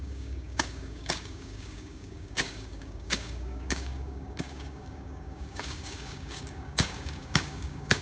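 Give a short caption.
Sharp snapping cracks of woody stems being broken off by hand in scrub, about a dozen in two uneven runs.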